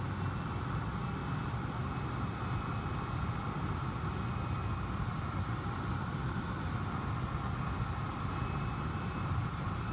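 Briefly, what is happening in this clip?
A Turbo Beaver floatplane's PT6 turboprop engine and propeller heard from inside the cockpit during the landing approach to a lake. It makes a loud, steady drone with a high whine that slowly drops in pitch.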